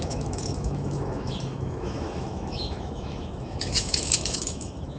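A brief burst of small metal pieces jingling about four seconds in, over a low steady outdoor background with a few light scattered clicks.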